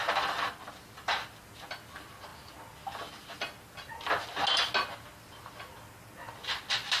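Scattered light clicks and clatters of an angle grinder's plastic housing being handled and small tools and screws being picked up and set down on a sheet-metal workbench, the loudest clatter about four and a half seconds in and a quick pair near the end.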